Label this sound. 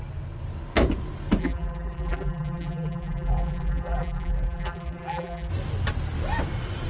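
seatbelt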